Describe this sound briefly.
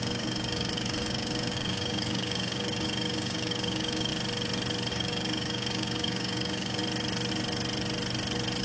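Film projector running: a steady mechanical whir and hum with a few fixed whining tones, unchanging throughout.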